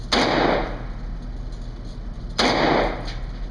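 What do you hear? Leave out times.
Ten single shots from a .45-caliber handgun in an indoor range, each with a short echo.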